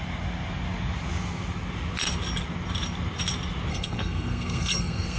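Light metallic clinks from a steel motor mounting plate and the threaded steel rod screwed into it, the metal knocking together and on a concrete floor. One sharp clink comes about two seconds in, then a string of smaller ones, over a low steady hum.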